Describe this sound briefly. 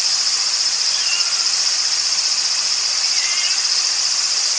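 Steady high-pitched chorus of summer insects.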